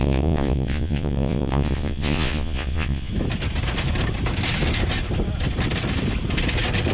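Boat under way while trolling: steady wind rumble on the microphone over an outboard motor, with spells of water hissing past the hull and scattered clicks and knocks.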